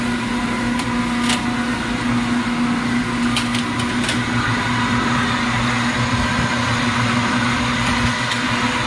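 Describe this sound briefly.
500 kg ribbon mixer running empty, its geared electric drive motor giving a steady hum with a whine. A few light ticks sound over it.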